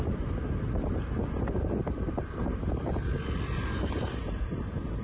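Moving car with a steady rumble of road and engine noise, and wind buffeting the microphone in uneven gusts.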